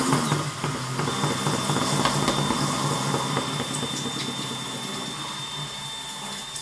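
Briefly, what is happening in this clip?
Cordless drill turning a 3-inch hole saw in reverse through a plastic tote lid: a steady motor whine over the scraping of the saw teeth on the plastic, run in reverse so the saw doesn't grab and crack the lid.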